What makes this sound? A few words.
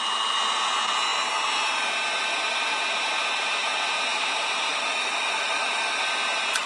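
heat gun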